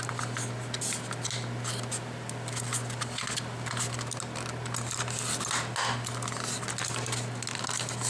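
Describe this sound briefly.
Logitech G500s gaming mouse's buttons clicked over and over by hand: many short, sharp plastic clicks at an uneven pace.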